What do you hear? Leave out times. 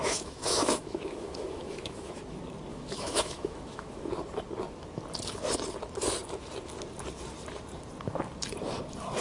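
Close-up eating sounds: irregular bites and chewing of roast poultry and crisp lettuce leaves, with sharp crunches scattered throughout.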